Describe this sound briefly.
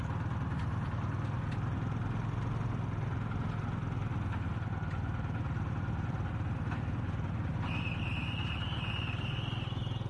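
Single-cylinder diesel engine of a Kubota RT-120 Plus two-wheel tractor running steadily while it tows a loaded trailer.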